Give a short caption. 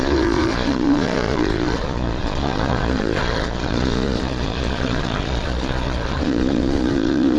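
KTM dirt bike engine heard from on board, its note rising and falling again and again as the rider works the throttle through the turns and straights.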